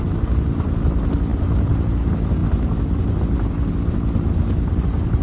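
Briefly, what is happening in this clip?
Bell UH-1 Huey helicopter in cruising flight, heard from on board: its turbine engine and main rotor make a steady, loud, low drone with several held tones in it.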